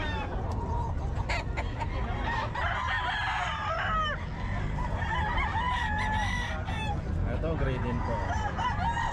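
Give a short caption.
Many gamefowl roosters crowing over one another, with clucking, a constant overlapping chorus of calls.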